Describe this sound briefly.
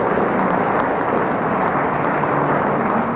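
Audience applauding.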